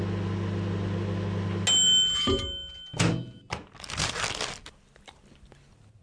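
A Sharp dial-control microwave oven hums steadily as it runs, then its timer bell dings about one and a half seconds in and the hum stops. A knock follows, then a sharp clunk as a food tray is set down on a plate, and a second of scraping and rustling.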